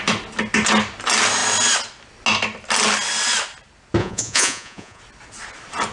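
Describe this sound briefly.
A cordless drill-driver spins out the screws holding a lawn mower engine's recoil starter cover. It runs in short bursts of motor whine.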